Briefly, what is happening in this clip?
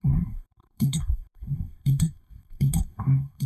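Computer mouse clicking repeatedly at an irregular pace, many of the clicks in quick pairs, with near silence between them.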